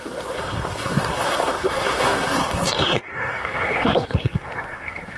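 Water sloshing and splashing against a kayak and its low-mounted camera as the kayak moves through the water. About three seconds in, a falling whoosh ends in a sudden cut, and the splashing goes on more muffled after it.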